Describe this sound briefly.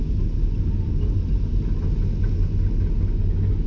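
Steady low rumble of a car's engine and tyres heard from inside the cabin while it creeps along a wet road.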